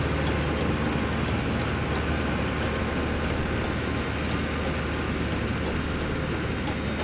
Tractor y empacadora operando en un campo a las afueras de Cerezales del Condado.
León, Spain